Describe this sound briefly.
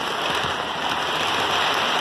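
HO scale model passenger cars rolling past close by on the track.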